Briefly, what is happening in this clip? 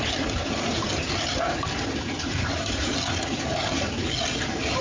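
Wooden spatula stirring a thin coconut-milk jelly mixture in a nonstick wok: faint sloshing and light scrapes and taps against the pan. A few faint short calls sound in the background.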